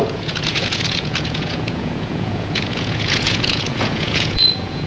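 A glass ketchup bottle is set down on a table with a thump. Then the burger's paper wrapper crackles and rustles as the hamburger is handled, and about four and a half seconds in there is a sharp click with a short high ring.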